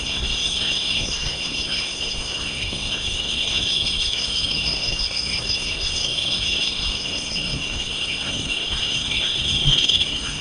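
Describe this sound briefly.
Insects chirping, a steady repeating pattern of short high trills and pulses.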